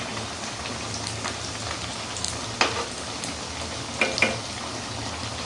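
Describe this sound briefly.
Onion pakoras deep-frying in hot oil in a kadai, a steady sizzle throughout, with a few sharp clicks of a metal spatula against the pan.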